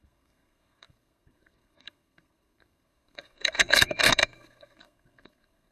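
Rifle and scope handled close to the scope's microphone: about three and a half seconds in, a burst of scraping and rustling clicks lasts about a second, among faint scattered ticks.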